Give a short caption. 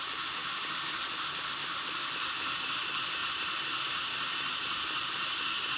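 Belt sander running at low speed with a twist drill bit ground against its abrasive belt.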